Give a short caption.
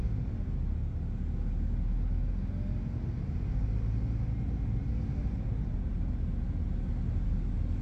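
Scania K280UB bus's diesel engine and ZF automatic gearbox pulling along the road, loud and steady, the engine note rising and falling through gear changes.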